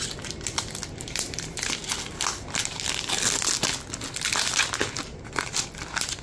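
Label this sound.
foil wrapper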